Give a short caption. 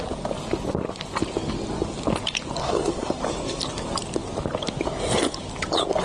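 Close-miked eating sounds from soft congealed duck blood: bites, chewing and wet mouth clicks, along with gloved hands squishing the slippery blocks in chili-oil sauce. Sharp little clicks and smacks come irregularly throughout.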